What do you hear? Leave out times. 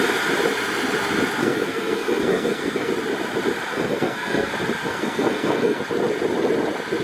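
Kubota M6040SU tractor's four-cylinder diesel engine running steadily as it pulls a rotary tiller through wet paddy mud, its pitch wavering slightly. Gusts of wind buffet the microphone.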